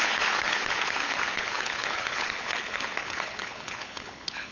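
Audience applauding, a dense patter of many hand claps that fades away near the end.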